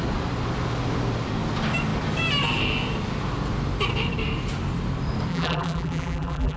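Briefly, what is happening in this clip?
An AKT NKD 125 motorcycle's single-cylinder four-stroke engine running under way in city traffic, with a steady rush of wind and road noise.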